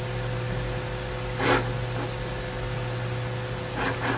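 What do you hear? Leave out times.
Steady electrical hum over a hiss, the background noise of the narration microphone.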